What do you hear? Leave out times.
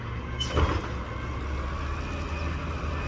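Automated side-loader garbage truck working at the curb: its diesel engine running steadily while the hydraulic arm whines up and down, grabbing and tipping a trash cart, with several sharp bangs as the cart knocks against the truck.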